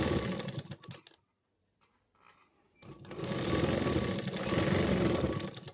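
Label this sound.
sewing machine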